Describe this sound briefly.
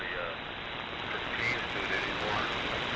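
Shortwave receiver audio on the 75-metre AM band: steady heavy static and band noise, with a weak, barely readable voice transmission underneath it.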